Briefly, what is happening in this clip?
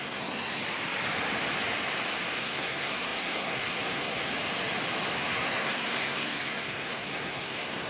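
Ocean surf breaking on a sandy shore.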